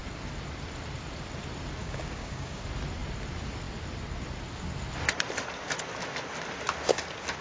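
A steady low outdoor night ambience. About five seconds in it gives way to a quieter scene with a scatter of sharp, irregular small clicks and ticks.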